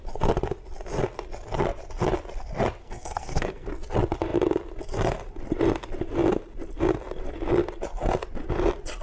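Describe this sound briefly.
Crushed ice being bitten and chewed.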